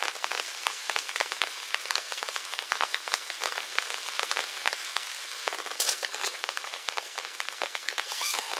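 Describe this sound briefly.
Steady rain falling: an even hiss dense with the taps of individual drops hitting surfaces.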